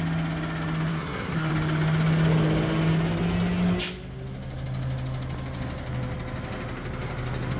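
Natural-gas garbage truck engines running close by, a steady hum. A sharp click about three and a half seconds in is followed by a lower, steady engine note from a second truck.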